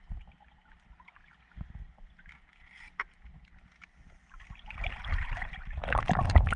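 Pool water sloshing and splashing right at a GoPro held at the water's surface, faint at first with a few small ticks, then growing loud about five seconds in.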